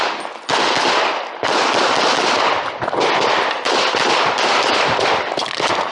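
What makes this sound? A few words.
pistol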